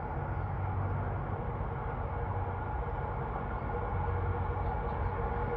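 Diesel locomotive approaching along the track, its engine drone growing slowly louder.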